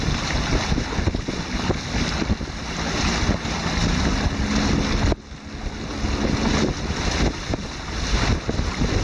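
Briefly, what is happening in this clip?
Heavy wind buffeting on the microphone over water rushing and splashing along the hulls of a Hobie Mirage Tandem Island sailing trimaran moving fast under sail.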